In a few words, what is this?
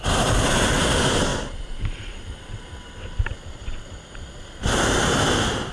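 balloon burner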